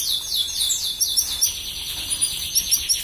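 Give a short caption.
Red canary singing a long, continuous rolling trill, broken several times by quick runs of sharp, loud chirps.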